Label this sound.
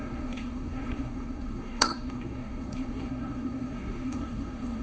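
fork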